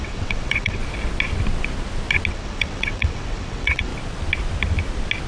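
Light, irregular clicks and taps, about two or three a second, over a faint low rumble of wind on the microphone, while walking up stone steps.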